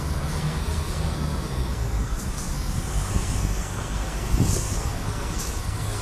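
Short hisses of an aerosol spray-paint can being sprayed onto a wall, three times, over a steady low rumble.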